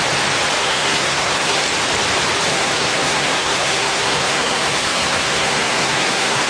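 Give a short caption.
Tsunami floodwater rushing and churning through a town street, a steady rush of water.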